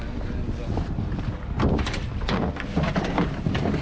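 Wind buffeting a camera microphone in a steady low rumble, with men's voices talking indistinctly over it from about two seconds in.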